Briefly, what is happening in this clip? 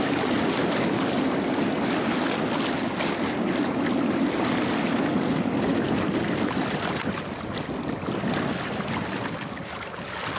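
Steady rush of water and wind from a small boat moving over calm sea.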